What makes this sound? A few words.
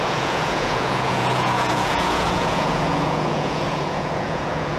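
jet engine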